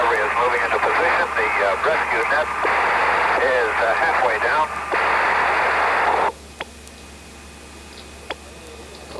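A voice transmission over a narrow, hissy radio channel, in three stretches, cutting off abruptly about six seconds in. After that there is only low hiss with a couple of faint clicks.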